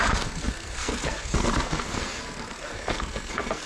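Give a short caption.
2021 Giant Reign Advanced Pro 29 full-suspension mountain bike riding over rocky dirt singletrack: tyres crunching over dirt and rock, with irregular clattering knocks from the bike over bumps and a low wind rumble on the microphone.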